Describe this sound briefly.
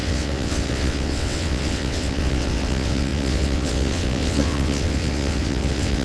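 A long freight train of open-top gondola wagons rolling past: a steady, low rumble of wheels on the rails, with faint clicking from the wagons.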